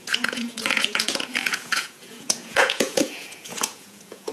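A cat scuffling with a clear plastic tub on a tile floor, making rustling and scraping noises. A cluster of sharp clicks and knocks comes about two and a half seconds in, the loudest a single knock of plastic on tile.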